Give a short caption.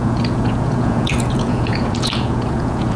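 Close-up chewing of a mouthful of Cinnabon cheesecake: soft wet mouth clicks and smacks, a few of them sharper, over a steady low hum.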